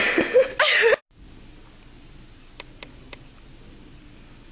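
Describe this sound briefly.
A boy's loud, cough-like bursts of laughter in two fits.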